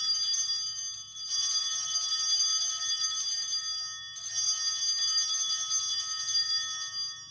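Altar bells rung at the elevation of the consecrated chalice: a bright ringing of many high tones, shaken afresh about one and a half seconds in and again about four seconds in, then fading out near the end.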